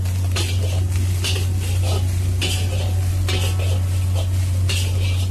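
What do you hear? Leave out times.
Metal spatula scraping and clanking against a large iron wok as rice is stir-fried, with frying sizzle and a steady low hum underneath.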